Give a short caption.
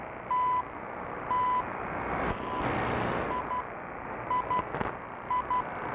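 CHU shortwave time signal received over hissing, fading radio static.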